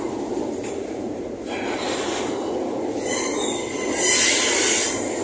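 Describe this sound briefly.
Freight train's loaded container flatcars rolling past at low speed, with a steady rumble of wheels on rail.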